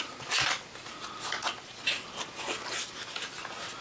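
Cardboard packaging of a trading-card starter deck being opened and handled: one sharp crackling scrape about half a second in, then a run of lighter scrapes and taps as the contents are worked out of the box.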